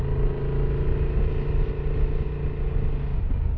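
Honda Transalp 750's parallel-twin engine running as the motorcycle rides along, heard from the bike itself. Its steady note dips about three seconds in and comes back lower near the end, as the throttle eases off.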